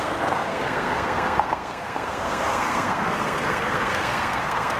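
Steady jet noise from a four-engined Airbus A380 on final approach, a broad rumble and hiss mixed with road traffic on the street below. The loudness dips briefly about two seconds in.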